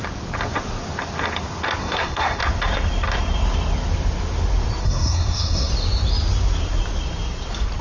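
Light metallic clicks as a lock nut is spun by hand onto a threaded all-thread axle, then a steady low outdoor rumble with a few faint bird chirps.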